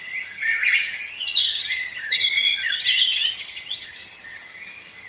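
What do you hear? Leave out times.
Songbirds singing and chirping.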